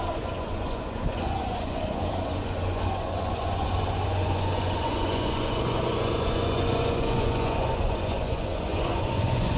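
Hero Hunk motorcycle's single-cylinder four-stroke engine running at low road speed, heard from the rider's seat over road and wind noise. The sound grows slightly louder as the bike gathers speed.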